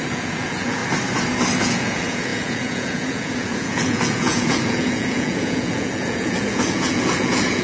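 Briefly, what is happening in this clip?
Freight train of double-stacked container wagons rolling past: a steady rumble of wheels on the rails.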